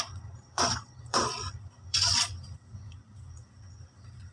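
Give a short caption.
Slotted metal spatula scraping and clinking against a wok while stirring chicken pieces in boiling water.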